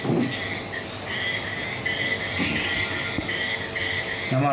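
Insects chirping: a steady, rapid, high-pitched pulsing of about five chirps a second. A brief low voice sound comes just before the end.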